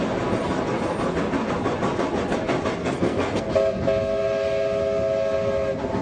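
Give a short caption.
Steam-hauled passenger train running on curving track, its wheels clattering steadily on the rails.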